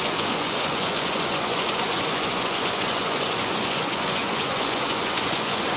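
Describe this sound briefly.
Steady rain falling, an even hiss with faint scattered ticks of drops.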